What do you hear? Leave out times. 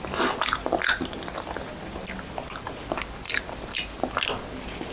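Close-up mouth sounds of a person eating spicy bone marrow: wet smacks and sharp clicks at an irregular pace as she sucks the marrow from the bone and chews.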